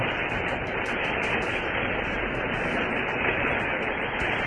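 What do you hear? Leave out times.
Steady, even hiss of static in the recording, with no words or other sounds over it.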